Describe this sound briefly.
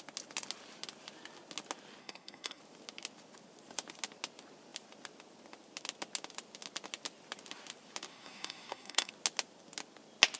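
Wood campfire crackling and popping, with many sharp, irregular snaps from burning wood throwing sparks.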